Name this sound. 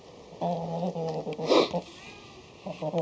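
animal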